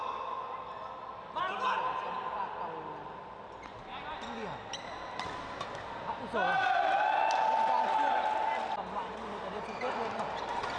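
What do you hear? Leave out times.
Badminton rally in a large indoor hall: sharp racket hits on the shuttlecock at irregular intervals.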